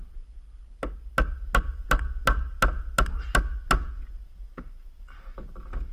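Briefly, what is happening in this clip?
Claw hammer driving a nail into a two-by-four.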